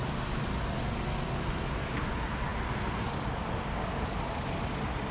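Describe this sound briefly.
Steady road traffic on a busy city street.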